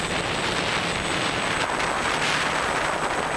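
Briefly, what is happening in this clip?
Quadcopter drone's electric motors and propellers buzzing steadily, heard from the camera mounted on the drone.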